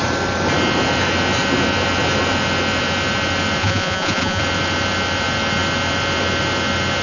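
Steady electrical mains hum with a thin high whine. A set of extra high tones comes in about half a second in and then holds steady.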